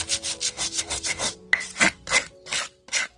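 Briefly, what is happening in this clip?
Stone pestle (ulekan) grinding garlic, shallots, candlenut and chillies with salt on a black stone cobek mortar. Quick rasping back-and-forth strokes.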